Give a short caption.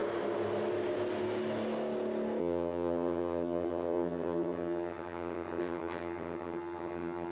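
Lamborghini Aventador SV's V12 engine running at steady low revs as the car crawls along the street.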